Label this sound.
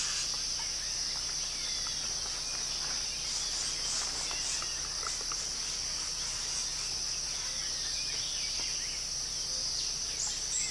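heron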